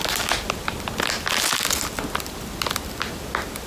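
Product packaging crinkling and rustling as it is handled, in scattered short crackles with a denser patch just before the middle.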